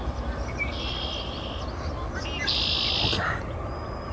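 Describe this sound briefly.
Songbirds chirping and calling.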